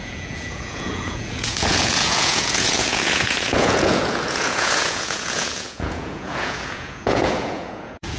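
Ground firework spraying sparks, hissing and crackling loudly from about one and a half seconds in, with two sharp pops near the middle and another near the end. The sound cuts off suddenly.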